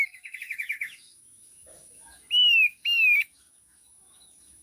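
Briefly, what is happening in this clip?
Opior paruh tebal (thick-billed heleia) singing.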